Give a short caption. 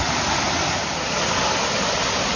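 Water gushing from a fire hydrant sheared off by a vehicle, a steady unbroken rush of the spray column pouring down onto the pavement and curb.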